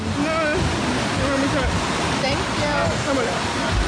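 Indistinct voices of people talking over a steady rush of sea surf.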